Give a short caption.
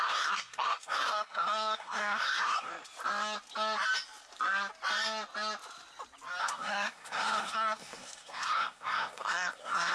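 A flock of domestic geese honking over and over.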